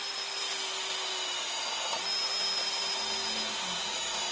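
Mollar CD12300 12-volt brushless cordless drill running with a steady whine while drilling through doubled light-steel channel, its pitch dipping briefly about one and a half seconds in.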